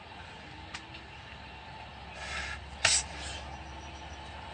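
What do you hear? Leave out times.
A man breathing hard, winded from a set of burpees.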